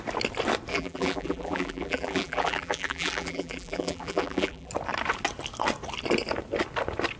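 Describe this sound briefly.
Close-miked chewing of crunchy crumb-coated fried food, a dense stream of crackly crunches and wet mouth sounds.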